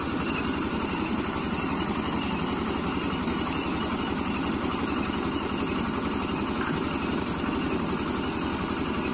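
Small engine running steadily at a constant pace, driving a water pump that draws water out of the pond through a suction pipe.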